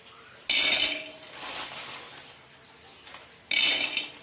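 Handfuls of peanuts dropped into an aluminium pot, clattering and rattling against the metal with a ringing note. It happens twice, about three seconds apart.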